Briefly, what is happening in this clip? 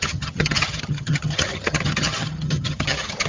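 Splitboard skinning over firm spring snow: the rhythmic swish and crunch of the climbing skins sliding forward.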